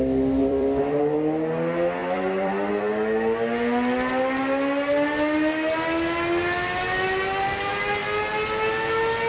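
Suzuki GSX-R 750's inline-four engine, breathing through an M4 shorty slip-on and a cat-delete pipe, pulling under load on a chassis dyno. The engine speed rises smoothly and steadily for about ten seconds, then levels off near the end.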